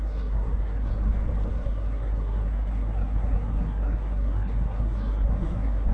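Steady background hum and hiss with no distinct events: a constant low hum under an even noise.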